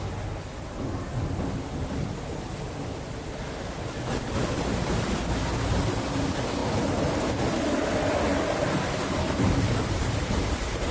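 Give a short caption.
Wesumat Soft Wash rollover car wash running: spinning brushes swishing against a car over a steady motor hum and the rush of water.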